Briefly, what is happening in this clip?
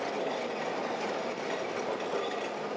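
Calcutta tramcar running along its street track: a steady rumble of wheels and running gear with scattered clicks and rattles.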